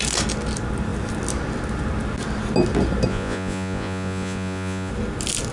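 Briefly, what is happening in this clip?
Crisp crackling as a deep-fried donut made from udon dough, with a crunchy crust, is torn apart by hand, in two bouts.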